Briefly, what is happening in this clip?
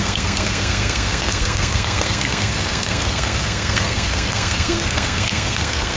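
Steady rain sound, an even hiss with scattered sharp drop ticks, over a faint low hum.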